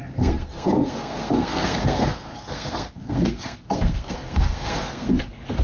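Soft, irregular thumps and rustles of bedding being handled and footsteps moving around a bed, about one to two knocks a second.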